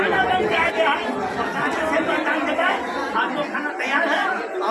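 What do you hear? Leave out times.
Crowd chatter: many voices talking over one another at once, with no single voice standing out.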